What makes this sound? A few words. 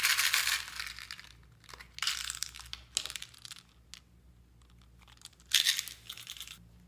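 beads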